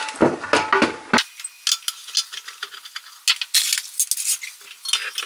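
A few dull knocks, then irregular light metallic clicks and clinks as hands work at the metal base of an oil rain lamp, taking it apart.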